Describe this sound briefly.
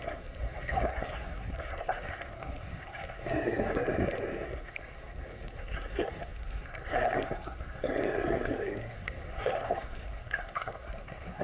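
Muffled underwater sound through a chest-mounted GoPro housing.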